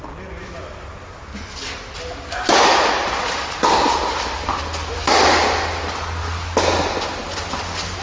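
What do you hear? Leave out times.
Tennis rally.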